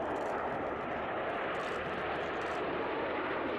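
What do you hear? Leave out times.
A formation of nine BAe Hawk T.1 jets flying by, the noise of their Rolls-Royce Turbomeca Adour turbofan engines.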